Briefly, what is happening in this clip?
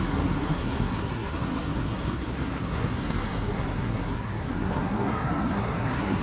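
Small ocean waves breaking and washing up a sandy beach.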